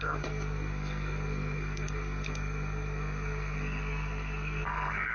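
Steady hiss from a software-defined receiver's single-sideband audio output, with a ham operator's voice from the received signal coming through faintly near the start and again about a second before the end, not yet fully tuned in.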